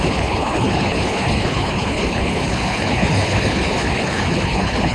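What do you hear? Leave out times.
Ocean surf breaking on a sandy beach: a steady wash of wave noise.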